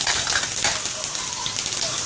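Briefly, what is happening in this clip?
Cumin and carom seeds sizzling in hot oil in a non-stick pan, crackling with many sharp pops: the tempering (tadka) is hot enough to make the seeds splutter.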